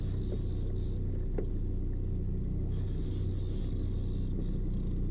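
Outboard motor idling with a steady low hum.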